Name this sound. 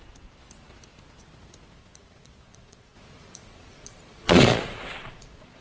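rifle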